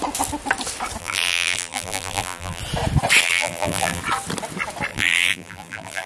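Chickens clucking, with a few louder, short scratchy bursts about two seconds apart.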